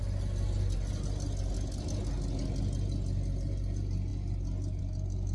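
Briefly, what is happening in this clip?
A car engine running at idle.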